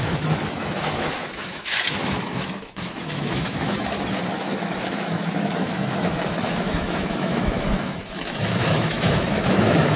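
Hot water pouring from a steel saucepan in a thin stream and splashing onto a heap of rubber balloons, a steady patter with a brief louder burst about one and a half seconds in. The pouring stops shortly before the end.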